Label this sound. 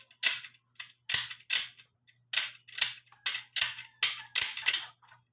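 utility knife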